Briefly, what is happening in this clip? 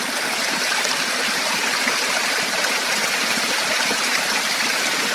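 A tiny forest brook trickling among stones: a steady, even sound of running water.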